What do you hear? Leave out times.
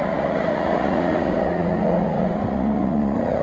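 Land Rover Discovery's engine revving under load as it climbs a steep dirt bank, its pitch rising and falling.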